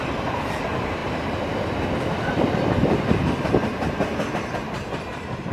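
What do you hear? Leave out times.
Grain hopper wagons of a freight train rolling past, their wheels clacking over the rail joints above a steady rumble.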